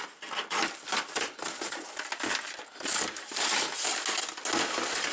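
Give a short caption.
Cardboard packaging scraping and rustling with many irregular small clicks and knocks, as twist ties are undone and a plastic toy part is worked loose from its cardboard insert and lifted out.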